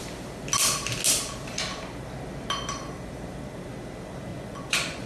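A long-nosed utility lighter clicked to light candles in glass holders: about five sharp clicks spread out, the two loudest close together about a second in and another near the end.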